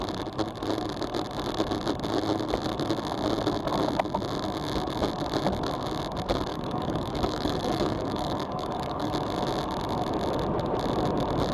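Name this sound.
bicycle ride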